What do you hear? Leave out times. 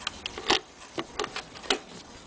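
Handling noise on a vintage Maxitone portable gramophone: irregular clicks, knocks and metallic rattles as the lever beside the turntable, the tonearm and the case lid are worked by hand.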